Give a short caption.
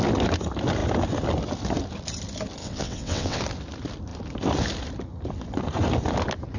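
A bunch of keys jangling in the hand, with plastic shopping bags rustling and scattered knocks and clicks of handling.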